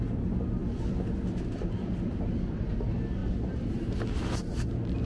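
Town ambience: a steady low mechanical hum with faint voices, and a few sharp clicks about four and a half seconds in.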